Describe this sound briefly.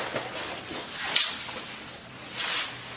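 Handling of a cardboard brake-rotor box and its packing: scattered rustles, taps and scrapes.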